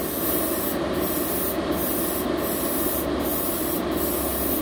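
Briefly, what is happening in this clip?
Steady, even rushing noise of moving air with a faint hum under it.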